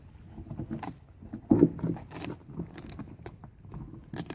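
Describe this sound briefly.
A Carolina Dog chewing and gnawing a raw venison shoulder blade, with irregular crunches and clicks of teeth on bone, meat and sinew.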